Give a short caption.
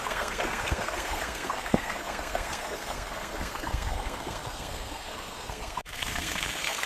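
Gorge stream running and trickling steadily over rocks.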